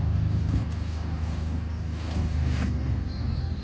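A motor engine running at a steady low hum, easing slightly about a second in, with a faint high chirp near the end.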